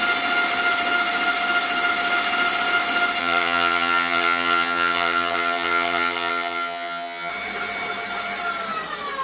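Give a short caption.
Electric stand mixer beating Swiss meringue buttercream in a stainless steel bowl. Its motor runs steadily with a high whine.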